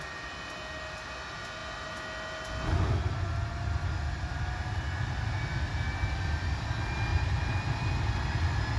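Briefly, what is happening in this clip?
Walter Motorlet M701C-500 turbojet starting. The engine spins up with a rising whine and a fast ticking.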